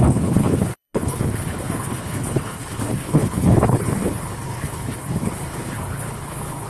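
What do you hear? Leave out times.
Wind rushing and buffeting on the microphone over the road noise of a moving vehicle.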